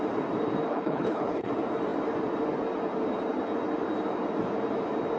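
Steady droning noise with a constant low hum held underneath it and no clear rhythm or breaks.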